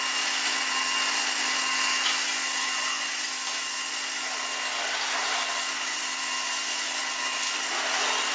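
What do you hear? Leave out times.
Five-axis waterjet cutting a slab: a steady hiss of the high-pressure jet.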